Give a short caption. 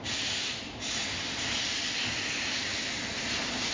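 Motorcycle rear rim spinning on a wheel stand, with a steady mechanical whir.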